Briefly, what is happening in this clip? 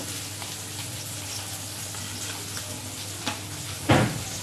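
Masala-coated anjal (seer fish) steaks shallow-frying in oil: a steady sizzle dotted with small crackles over a low steady hum.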